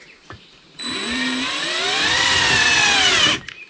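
Power drill spinning a 2 3/8-inch hole saw against the ATV's plastic front fender to scuff a mark where the snorkel hole will be cut. It starts about a second in, its motor pitch rises and then sags under load, and it stops abruptly after about two and a half seconds, followed by a click.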